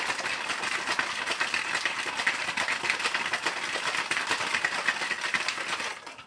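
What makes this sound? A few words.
cocktail shaker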